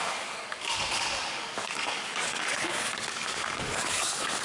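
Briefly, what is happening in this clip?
Ice hockey skates carving and scraping across rink ice at speed, with scattered sharp clicks and knocks.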